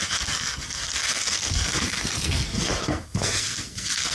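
Bubble wrap crinkling and crackling as a wrapped item is pulled out of a cardboard box and handled, in irregular bursts with a few short pauses.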